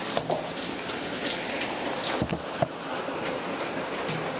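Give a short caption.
Rain falling steadily, an even hiss with scattered drips and taps.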